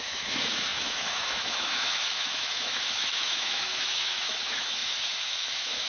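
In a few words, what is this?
frying vegetables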